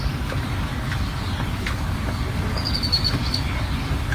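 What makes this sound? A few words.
ambience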